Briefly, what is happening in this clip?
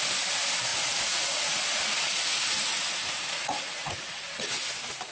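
Vegetables sizzling loudly in a hot frying pan.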